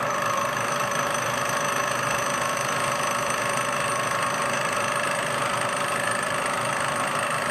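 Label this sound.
milling machine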